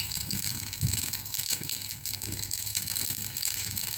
fire crackling loop
A crackling fire, outdoors at night. Recorded on a smart phone and looped in REAPER. Some slight EQ adjustment applies to dampen other sounds.
Have a sound request?
crackle, crackling, fire, flames, loop, night, outdoors, pop, sparks